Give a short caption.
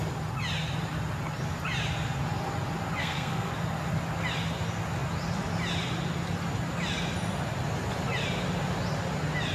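Infant macaque crying.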